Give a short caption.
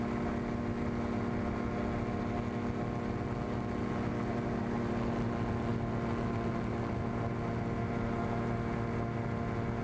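Aerolite 103 ultralight's engine and propeller running steadily in level flight, a constant droning hum that holds an even pitch throughout, heard from the open cockpit.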